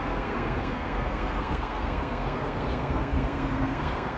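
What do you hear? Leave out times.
Steady noise of road traffic on a busy multi-lane road and overpass, heard from above as one even wash of many cars.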